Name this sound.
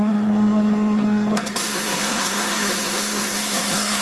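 welder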